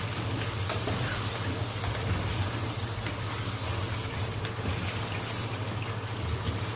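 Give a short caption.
Chicken in masala sizzling and bubbling in a karahi while a wooden spatula stirs it, with faint scrapes and light knocks against the pan, over a steady low hum.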